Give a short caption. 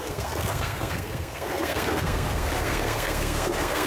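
Rushing river water with wind buffeting the microphone, a steady noisy wash with gusty rumbles.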